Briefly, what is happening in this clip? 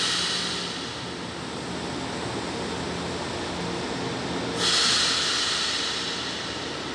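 São Paulo Metro trains in an underground station.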